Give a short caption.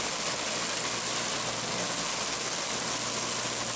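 Vincent VS8 8-inch shredder running steadily under load as it shreds soaked raw pistachios, with the shredded pieces spraying from its discharge into a plastic tote.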